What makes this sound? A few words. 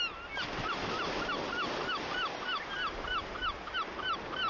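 gull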